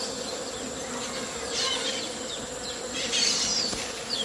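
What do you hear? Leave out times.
Bees buzzing faintly as they fly around flowering corn tassels, with scattered high chirps in the background.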